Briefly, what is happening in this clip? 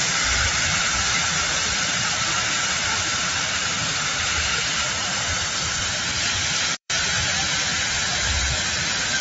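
Steady, even hiss.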